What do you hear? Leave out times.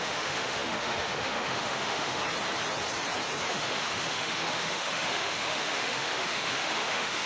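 Narrow wooden boat running at high speed: a loud, steady rush of engine, wind and water spray.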